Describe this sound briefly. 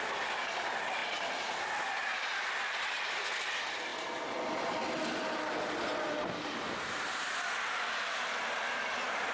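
Freight and passenger trains passing at speed: a continuous rumble and clatter of wheels on the rails, with high squealing tones from the wheels that come and go.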